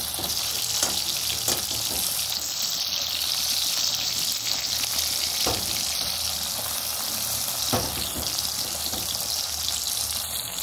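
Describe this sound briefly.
Small whole fish frying in hot oil in a metal kadai, a steady sizzle with a few sharp clicks.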